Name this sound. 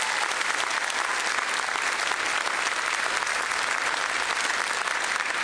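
applause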